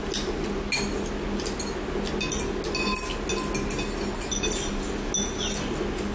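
Metal fork and spoon clinking and scraping against ceramic bowls while eating, in a string of light, irregular clinks, some ringing briefly. The loudest clink comes a little after four and a half seconds in.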